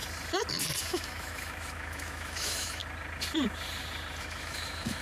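A few short chuckles from a man and a woman over the steady low hum of a car's engine, heard from inside the cabin.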